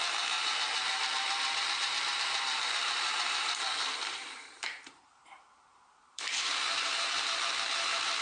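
Milling machine table power feed running, its motor and gearbox giving a steady whirr. About four seconds in it winds down to a stop with a click as the lever is thrown across. A second and a half later it starts up again abruptly, driving the table the other way. The repaired auto feed is working.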